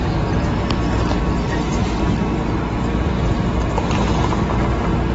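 Beer poured from a can into a tilted glass: a faint, steady pour and fizz of foam.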